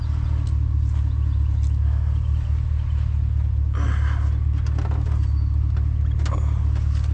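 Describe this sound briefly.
Truck engine idling with a steady low rumble.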